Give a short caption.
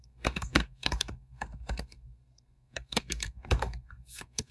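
Typing on a computer keyboard.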